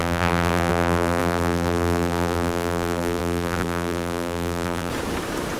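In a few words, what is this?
thunderstorm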